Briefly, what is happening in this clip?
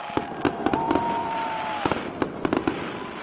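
Aerial fireworks display.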